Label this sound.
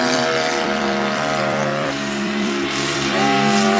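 model airplane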